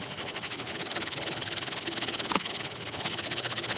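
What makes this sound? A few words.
cloth scrubbing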